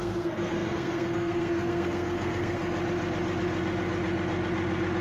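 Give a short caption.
Ursus 1224 tractor's six-cylinder diesel cold-starting at −20 °C without any pre-heating.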